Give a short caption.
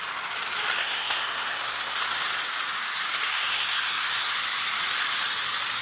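Model train running on sectional track: the Liliput BR52 locomotive's electric motor and the wheels of it and the Rivarossi K5 railway gun give a steady rolling hiss that swells as the train comes near.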